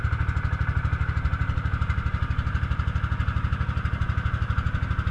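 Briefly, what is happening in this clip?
Outrigger boat's motor running steadily as the boat cruises, a constant engine drone with a fast even pulse.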